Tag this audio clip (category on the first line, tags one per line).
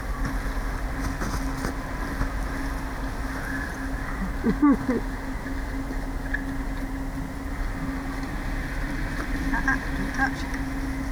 Soundscapes > Nature
alice-holt-forest
artistic-intervention
Dendrophone
field-recording
modified-soundscape
natural-soundscape
nature
raspberry-pi
sound-installation
soundscape
weather-data